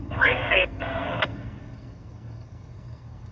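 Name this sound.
radio scanner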